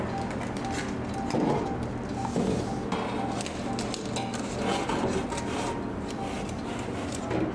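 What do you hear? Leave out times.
Repeated metal knocks and clatters as an aluminium tube cake pan is set onto the tray of an electric countertop oven and the oven's glass door is shut.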